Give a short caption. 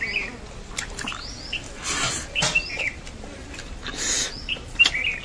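Small birds chirping again and again, faint, with soft noises of eating by hand: rice being mixed with the fingers and chewed.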